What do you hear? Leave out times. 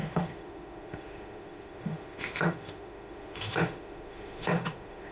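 Kitchen knife chopping a red bell pepper on a chopping board.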